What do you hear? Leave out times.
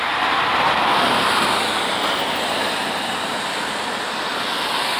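Road traffic: cars passing one after another, each swelling and fading with tyre and engine noise over a steady traffic background.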